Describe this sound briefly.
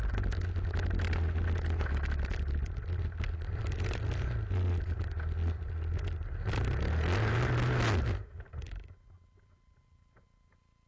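Small off-road vehicle engine running and revving up and down as it drives.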